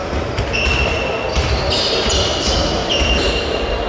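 Several basketballs bouncing on a hardwood court, with many short, high sneaker squeaks from players moving during a warm-up, in a large sports hall.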